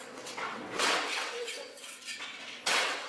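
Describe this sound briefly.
A yellow-handled hammer smashing breakable objects.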